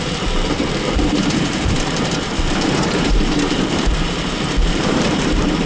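Plastic security-screening trays moving along a roller conveyor: a steady rattling noise with irregular low knocks.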